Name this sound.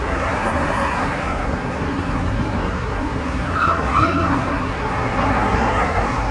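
ambience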